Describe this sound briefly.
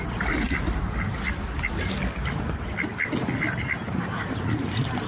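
Mallard ducks on the water giving scattered quacks and short calls.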